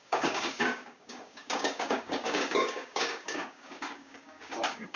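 Irregular clattering knocks and scrapes of household items being handled as a plastic bucket is fetched and carried.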